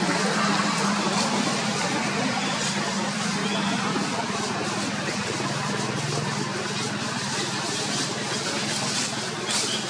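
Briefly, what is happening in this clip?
Steady outdoor background noise with a low hum and indistinct voices.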